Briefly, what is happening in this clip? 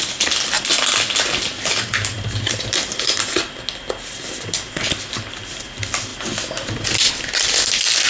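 Baseball card pack wrappers crinkling as packs are handled.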